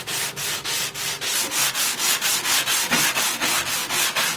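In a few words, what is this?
hand sanding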